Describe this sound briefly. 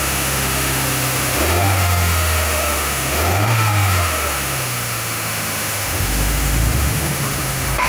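2011 Hyundai Accent's four-cylinder petrol engine catching and settling to a steady idle.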